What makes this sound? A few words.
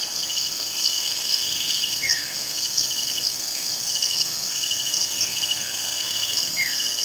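rooster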